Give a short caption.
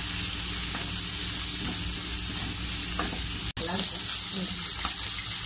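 Chopped green capsicum and onion sizzling as they fry in oil in a metal kadai, stirred with a wooden spatula.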